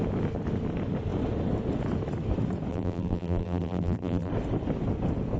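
Beker Cross 150cc motorcycle engine running steadily while riding a rough dirt track, with wind buffeting the microphone.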